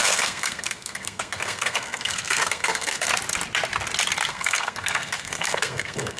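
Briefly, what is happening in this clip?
Thin plastic bags and packaging crinkling and rustling as puppies walk on, paw and chew them, with many small irregular clicks and taps.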